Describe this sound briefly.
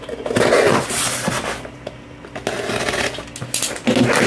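Packaging crinkling and rustling as a parcel is unpacked by hand, in irregular bursts with a few sharper crackles.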